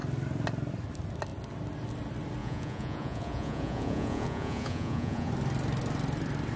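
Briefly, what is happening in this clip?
Omelette frying in oil in a steel wok, sizzling over a steady low rumble.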